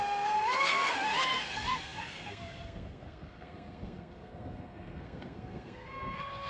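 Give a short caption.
Pro Boat Sonic Wake V2 RC speedboat's brushless motor and propeller running at speed on the water with a high-pitched whine.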